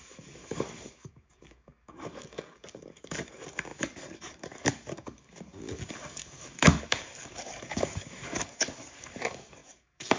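Packing tape being ripped off a cardboard box and the box flaps pulled open, an irregular run of tearing, crackling and cardboard scraping. The loudest snap comes about six and a half seconds in.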